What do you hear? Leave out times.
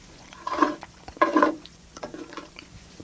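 Wooden spoon scraping and clicking against a plate as leftover tomato pasta sauce is gathered up, mixed with close-miked chewing and mouth smacks. It is a string of short, irregular clicks and smacks.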